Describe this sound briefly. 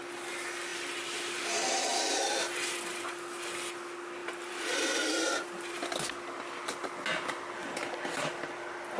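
A provoked cobra hissing in four short, breathy bursts, the first the loudest; a few sharp knocks and clicks fall between the later hisses, over a faint steady hum.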